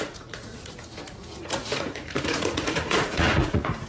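A crinkly plastic food bag rustling and crackling in irregular bursts as a cat drags it out of a wooden kitchen cabinet and across a wood floor. A louder thump comes about three seconds in.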